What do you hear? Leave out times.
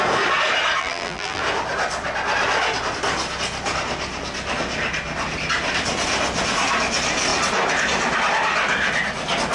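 Kubota L4701 tractor's diesel engine running as it drives with its loader forks raised, with a rattling clatter of many small knocks.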